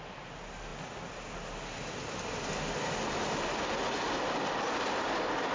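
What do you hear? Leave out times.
Freight train hauled by a Class 185 electric locomotive passing close by.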